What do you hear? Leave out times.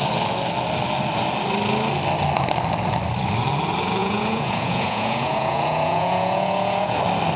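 Several demolition derby cars' engines revving up and falling back again and again, overlapping one another.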